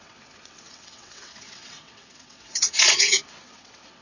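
A stack of baseball trading cards handled in the hands: a faint rustle, then a quick flurry of card flicks and crackles about three seconds in.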